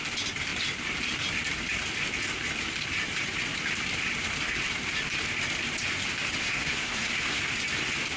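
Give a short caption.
Rain falling on a tiled patio.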